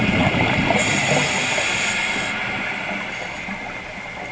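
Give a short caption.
Scuba diver breathing through a regulator underwater.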